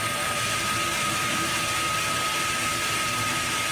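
Grundfos Alpha HWR hot water recirculation pump running, with a steady hiss of water flowing through the pipes and a thin steady high tone.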